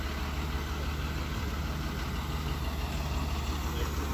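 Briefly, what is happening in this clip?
Flatbed tow truck's engine idling steadily, a low, even hum.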